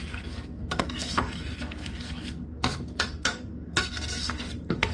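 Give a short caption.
Metal spoon stirring canned SpaghettiOs with meatballs in a stainless steel saucepan.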